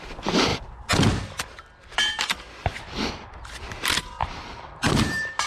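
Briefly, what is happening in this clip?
Shotgun firing: four loud shots.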